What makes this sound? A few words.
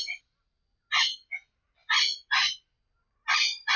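aracari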